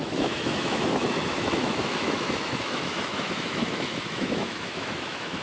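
Shallow surf washing up and back over the sand at the water's edge, with wind rumbling on the microphone.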